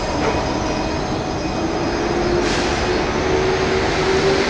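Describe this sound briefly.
C151 MRT train braking into a station.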